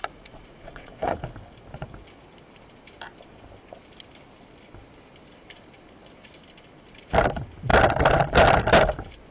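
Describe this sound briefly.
Underwater sound picked up by an action camera in its housing on a freedive: scattered sharp clicks and crackles.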